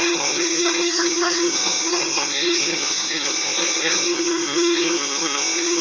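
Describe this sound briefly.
Vacuum cleaner running steadily through a 3D-printed hose adapter on a 25 mm corrugated tube, sucking up milling dust and debris, with a constant hum.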